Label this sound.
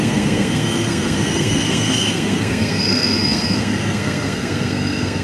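electric train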